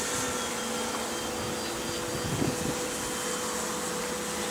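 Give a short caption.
Electric RC P51 Mustang in flight: a 970kv brushless outrunner motor drives a 14x8 wooden propeller with a steady drone whose pitch shifts a little.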